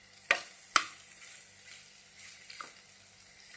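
A spoon stirring fried flat beans in a stainless steel pan over a faint sizzle, knocking sharply against the pan twice, a little under half a second in and again about half a second later, then tapping it lightly twice more near the end.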